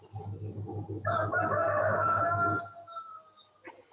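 A rooster crowing: one long call of about two seconds that trails off at the end, heard through a video-call participant's microphone over a low buzzing hum.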